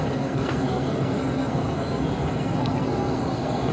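Steady low rumbling background noise, with one faint click just under a second in.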